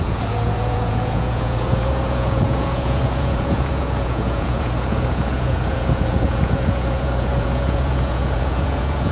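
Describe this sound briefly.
Motorcycle engine running at low speed, heard from the bike itself.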